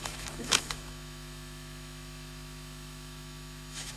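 Steady electrical mains hum in the audio, with a few soft clicks and rustles of a newspaper being handled in the first second.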